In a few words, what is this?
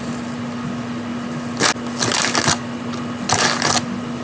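cookie packaging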